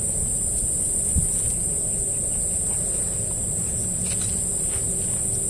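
A steady, high-pitched chorus of insects calling.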